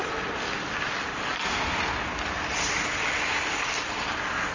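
Ice hockey skates scraping and carving on the ice, a steady hiss, with a couple of sharp stick-and-puck clacks, one near the end.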